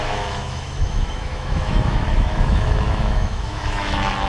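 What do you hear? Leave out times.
MSH Mini Protos RC helicopter flying, its rotor and motor whine shifting up and down in pitch as it manoeuvres and passes overhead, over a low rumble.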